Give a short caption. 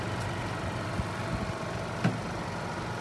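Steady drone of a floatplane's propeller engine as the plane comes in to land on the water.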